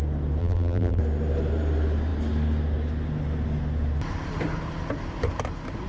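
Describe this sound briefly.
Steady low drone of a pickup truck on the move.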